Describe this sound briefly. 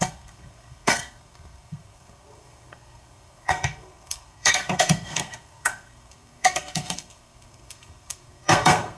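Enameled cast-iron skillet and lid clattering as the pan is pulled from an oven rack and set down on a glass-top stove.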